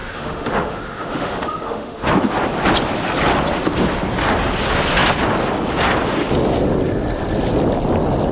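Wind buffeting the microphone over water rushing and slapping against a windsurf board. It gets louder about two seconds in, with repeated short splashes against the board.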